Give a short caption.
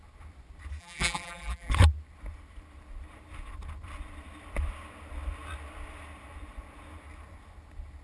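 Low wind rumble on a helmet-mounted action camera's microphone, with a few sharp knocks on the camera or helmet.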